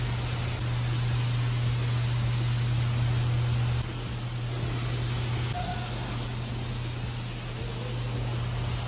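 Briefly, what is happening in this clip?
High-pressure car-wash wand spraying water onto a pickup truck's body: a steady hiss of spray, with a steady low hum underneath.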